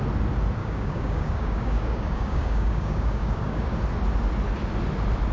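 Steady low rumbling outdoor background noise, heaviest in the bass, with no distinct events standing out.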